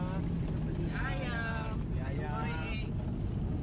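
Steady engine and road rumble inside the cabin of a moving vehicle, with a man talking loudly over it in short bursts.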